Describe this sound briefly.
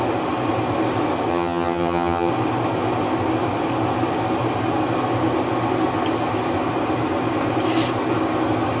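Steady mechanical hum of a running motor, holding several constant tones.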